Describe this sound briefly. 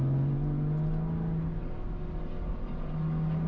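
A 2017 BMW M240i's turbocharged inline-six accelerating hard.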